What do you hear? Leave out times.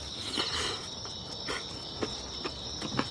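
Steady chorus of night insects chirring in a continuous high trill.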